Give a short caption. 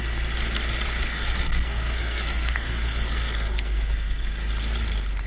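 Honda GX200 single-cylinder engine running on a go-kart under way, under a heavy low rumble, with a few sharp clicks.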